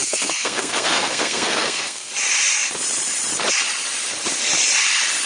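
Air compressor blow gun hissing steadily as compressed air is blasted through an RC brushless motor's can, blowing out electrical cleaner and dirt.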